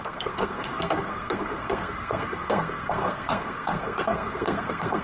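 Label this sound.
metal tools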